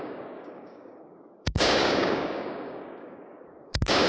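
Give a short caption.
Riley Defense RAK47C semi-automatic AK-47 rifle firing steel-cased Tula 7.62×39mm rounds.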